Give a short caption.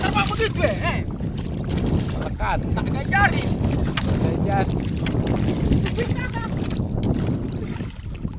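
Wind buffeting the microphone over the swish and splash of shallow sea water as a person wades through it.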